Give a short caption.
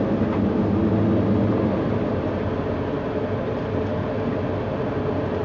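Boeing 737 turbofan engine being turned over by its pneumatic air starter during a normal start.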